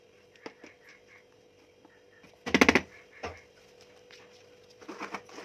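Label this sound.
flour sieve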